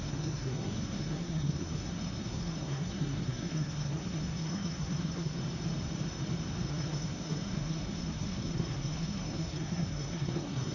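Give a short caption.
Blue Angels F/A-18's twin jet engines idling on the ramp: a loud, steady rumble with a constant high-pitched whine over it.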